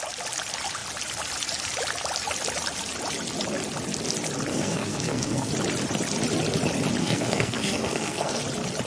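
Fountain water splashing and pouring steadily into a basin.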